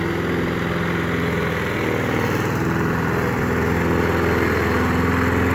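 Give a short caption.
Small single-cylinder lawn mower gasoline engine running steadily on a homemade remote-controlled mower as it drives across the grass, a continuous even engine hum with slight shifts in pitch.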